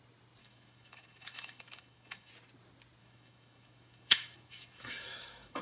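Small clicks and taps of 3D-printed plastic parts being handled as a gear is pushed onto a motor shaft, with one sharp click about three and a half seconds in. A low steady hum runs underneath.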